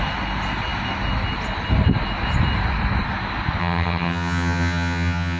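Diesel engine of a 3000/3100 class railcar running at the platform, a steady hum. A lower, steady engine note sets in about four seconds in, and there is a single thump near the middle.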